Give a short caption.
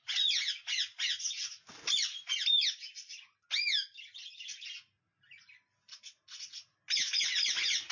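White ringneck parrot calling in rapid bursts of shrill squawks and chirps, broken by short pauses.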